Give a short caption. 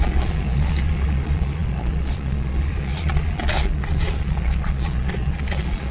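A plastic fork scraping and tapping in a foam takeout container now and then, with eating sounds, over a steady low rumble inside a car.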